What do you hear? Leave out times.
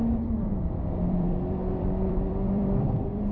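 Honda Civic Type R FK8's 2.0-litre turbocharged four-cylinder heard inside the cabin, pulling hard under acceleration.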